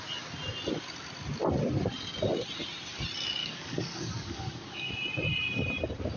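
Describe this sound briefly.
Busy road traffic.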